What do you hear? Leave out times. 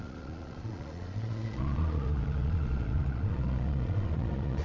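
Two large motorcycles pulling away and riding past one after the other, engine notes rising as they accelerate.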